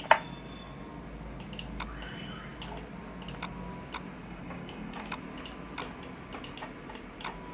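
Computer mouse clicking: about a dozen scattered, irregular clicks, the loudest about a third of a second in, over a faint steady background hum.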